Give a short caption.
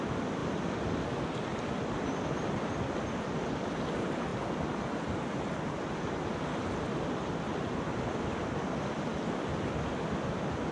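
River water rushing steadily over a pebble and rock bed, an even, unbroken rush of flowing water.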